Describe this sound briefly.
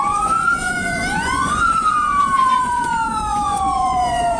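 Two police sirens wailing out of step with each other.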